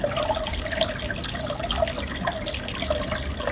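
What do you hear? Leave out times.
Aquarium water trickling and bubbling steadily, with a constant patter of small drips and bubble pops.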